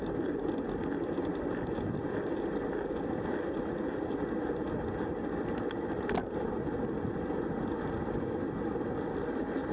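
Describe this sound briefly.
Steady wind and road noise from a road bicycle ridden fast in a group, air rushing over the bike-mounted camera's microphone along with tyre noise on asphalt. A few sharp clicks or knocks stand out.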